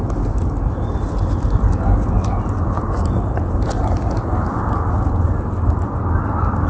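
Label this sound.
guinea pig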